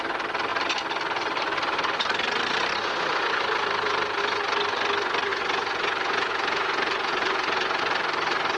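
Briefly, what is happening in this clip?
Farm tractor engine running steadily at idle.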